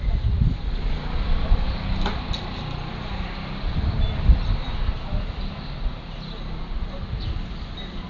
案山里, Magong City - In the temple square
In the temple square, Wind, Birds singing